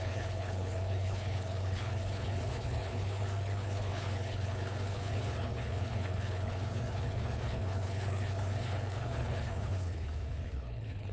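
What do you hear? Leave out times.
Echo two-stroke string trimmer running at full throttle, its line cutting grass along a concrete sidewalk edge.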